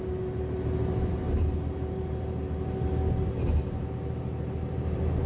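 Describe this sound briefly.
Inside a moving bus at highway speed: steady engine hum and road rumble.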